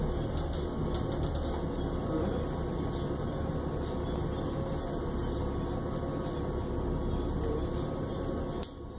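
Cabin noise of a 2009 Orion VII transit bus under way: a steady engine and road drone with scattered clicks and rattles. About eight and a half seconds in, a sharp click is followed by a sudden drop in the noise, which then slowly builds back up.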